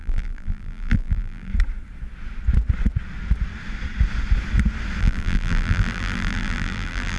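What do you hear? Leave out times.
Skiing through powder on Atomic Twins skis: the skis hiss through the snow, with many short knocks and bumps, under heavy wind buffeting on the camera's microphone.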